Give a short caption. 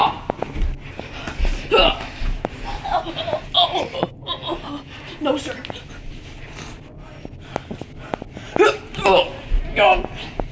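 Two people scuffling while wrestling: laughs, yelps and grunts from a man and a boy, with scattered thumps and shuffling of bodies moving and falling.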